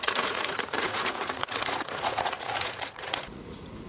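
Dry dog kibble pouring from a plastic bag into a clear plastic jar: a dense rattle of pellets striking the jar mixed with the bag's crinkling, cutting off suddenly near the end.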